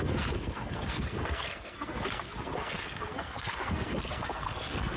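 Someone wading through floodwater, irregular sloshing and splashing of the water with each step, with wind buffeting the microphone.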